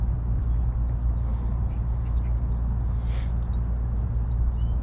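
Steady low outdoor rumble with faint, scattered light jingling and a few short, high rising chirps.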